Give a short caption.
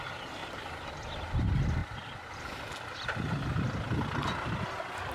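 Kubota M6040SU tractor's diesel engine running steadily under load as it pulls a disc plough through dry soil, with a few louder thumps.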